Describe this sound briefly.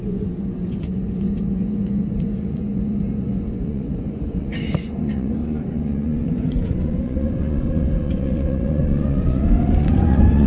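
Turbofan engines of an easyJet Airbus A320-family airliner heard from the cabin beside the wing. They hum steadily.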